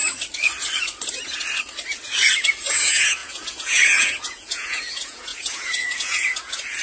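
Little black cormorant chicks in the nest making hissy begging calls in short bursts, several in a row, the loudest a little past the middle.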